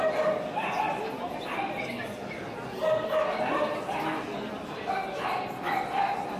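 Small dogs yapping in short, high, repeated barks, over people talking in the background.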